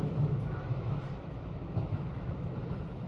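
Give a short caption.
Interior running noise of a JR 721 series electric train in motion.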